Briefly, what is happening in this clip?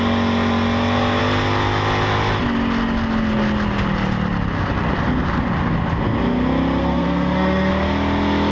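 Chevrolet Camaro dirt-track stock car's engine held at full throttle.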